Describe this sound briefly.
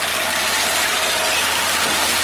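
Home-made wood chipper running steadily under load while branches and pieces of wood are fed into its spiked feed roller and chipped.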